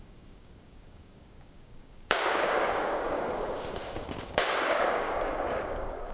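Two sudden crashing hits about two seconds apart. Each is followed by a long, steady wash of hissing noise that carries on until the next hit.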